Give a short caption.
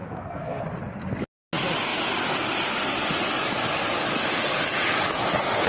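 Waterfall pouring into its plunge pool: a steady, loud rushing of falling water.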